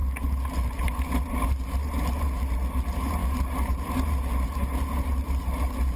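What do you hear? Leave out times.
Loud, steady wind buffeting and road rumble picked up by a bike-mounted GoPro sealed in its waterproof housing while riding fast on a wet road.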